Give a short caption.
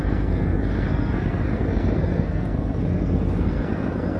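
Heavily loaded river passenger launch passing at speed: a steady, loud low engine thrum with the wash of its bow wave, and voices mixed in.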